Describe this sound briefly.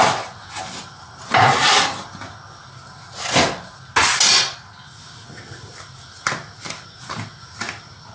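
Scattered knocks and clatters of kitchen work at the counter: things being handled, set down and moved.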